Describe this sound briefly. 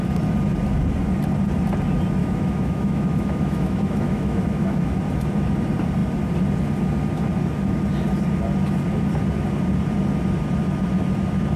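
Cabin noise of a Ryanair Boeing 737 taxiing and lining up on the runway: a steady jet engine hum at low thrust, with a thin steady whine over it.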